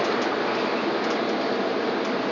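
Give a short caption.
Inside a city transit bus driving at road speed: steady engine and drivetrain drone with tyre and road noise, and scattered light rattles of the bus's fittings.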